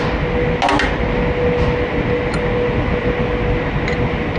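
Sharp metallic clicks, about three in quick succession about a second in, as a hand tool works on the thickness planer's cutterhead and knives, with a few faint ticks later. A steady machinery hum with a faint constant tone runs underneath.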